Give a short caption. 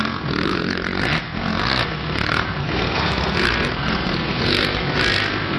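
Dirt bike engines running close by, their pitch rising and falling as riders throttle on and off through a tight wooded trail section, one bike after another with no break.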